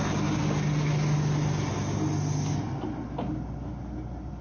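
Steam-styled diesel locomotive of a tourist trolley train pulling away: a steady engine hum with a high hiss that cuts off about two-thirds of the way through, then fading as the train recedes, with a single click about three and a half seconds in.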